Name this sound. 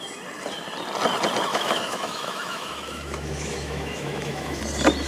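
RC crawler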